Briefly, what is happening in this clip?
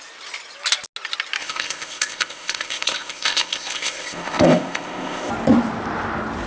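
Glass beer bottles clinking and knocking against each other and the wood as they are lifted from crates and stacked into a wooden pallet cart.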